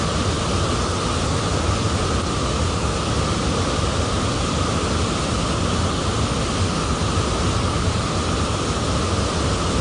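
Steady, loud rush of river water pouring over a wide dam spillway.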